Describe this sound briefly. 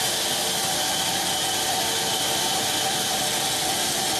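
Large belt-driven sawmill band saw running steadily, its blade cutting lengthwise through a log.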